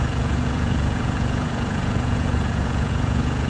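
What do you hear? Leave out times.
An engine idling steadily: a constant low hum that holds the same pitch throughout.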